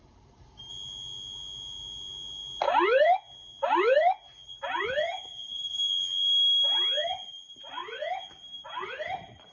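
Notifier voice-evacuation speakers going into alarm with the whoop alert tone: rising sweeps about once a second, starting about two and a half seconds in, over a steady high-pitched tone that begins about half a second in.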